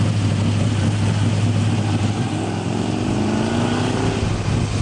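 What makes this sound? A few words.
car engine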